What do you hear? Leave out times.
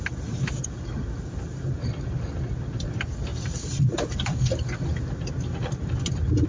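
Car driving on a rough dirt road, heard from inside: a steady low rumble of engine and tyres, with scattered rattles and knocks as it goes over bumps.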